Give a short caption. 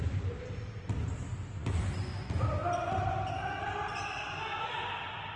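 A basketball bouncing and being dribbled on an indoor gym court in a pickup game, sharp thuds at uneven intervals.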